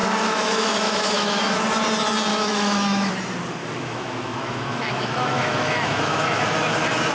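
Several junior racing karts' two-stroke engines running at high revs as they pass, a steady buzz whose pitch sags slightly before it drops away a little past two and a half seconds in. The engine note then climbs again as karts accelerate out of a corner.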